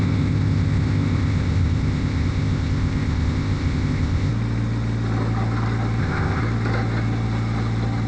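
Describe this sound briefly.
Kubota BX2360 compact tractor's three-cylinder diesel engine running steadily.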